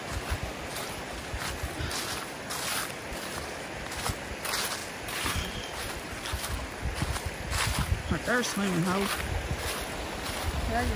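Steady rush of creek water, with irregular crunching steps and knocks on the trail throughout. Soft voices come in briefly about eight and a half seconds in and again near the end.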